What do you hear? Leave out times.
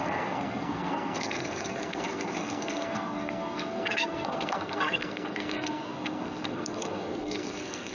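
Antifreeze poured from a plastic jug through a funnel into a radiator: a steady liquid pour.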